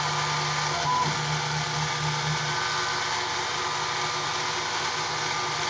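CNC-converted Sieg X2 mini mill running an engraving pass: a steady hum and whine from the spindle motor and table stepper motors, with a brief higher note about a second in. The engraving bit is only partly reaching the stainless steel blank, which is bowed from clamping.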